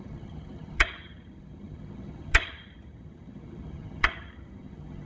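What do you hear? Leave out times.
A metal spoon stirs in a drinking glass, clinking lightly and repeatedly against its side with a faint ring.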